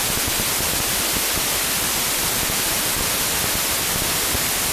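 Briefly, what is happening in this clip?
Steady, unchanging hiss of static with no real sound of the ride in it: the helmet camera's audio failed and recorded only noise.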